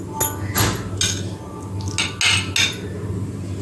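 A metal spoon clinking against the dishes while mango chunks are scooped and set onto a custard trifle: a scatter of light, sharp clinks, with two louder ones close together a little past halfway.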